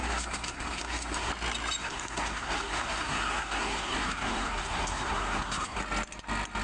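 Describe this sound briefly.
Small crawler bulldozer's diesel engine running steadily as it pushes soil, with a wavering higher-pitched whine over the deep engine note.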